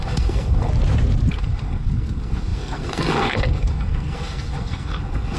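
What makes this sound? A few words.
elephant eating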